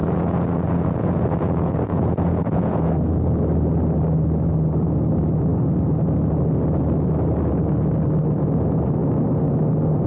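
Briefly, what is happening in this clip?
A light biplane's propeller engine running steadily in flight, a low droning hum with air rushing past.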